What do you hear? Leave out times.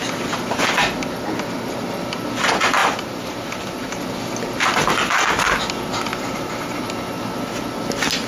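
Scattered soft scuffs, clicks and short rustling bursts with quiet stretches between: a kitten's paws scrambling on carpet and bedding as it chases a laser-pointer dot.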